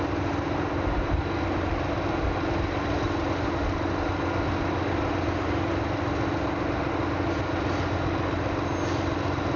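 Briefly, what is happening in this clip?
British Rail diesel locomotive running with a steady engine hum.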